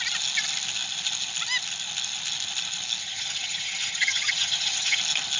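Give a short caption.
Steady hiss of a bicycle on the move at night, likely tyre and air noise on a damp road.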